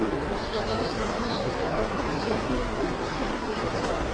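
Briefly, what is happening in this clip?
Steady rushing of running water.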